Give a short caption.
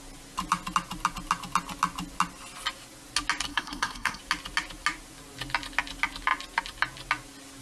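Typing on a Mysterium TKL mechanical keyboard with lubed 78g Zilent V2 silent tactile switches on an FR4 plate with IMSTO keycaps.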